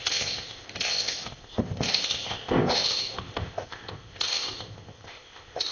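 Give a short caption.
Socket ratchet wrench clicking in a series of short bursts as the bolts holding a new carburetor on a string trimmer are tightened.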